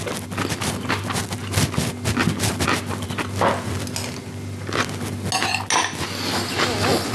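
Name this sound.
fork and bowl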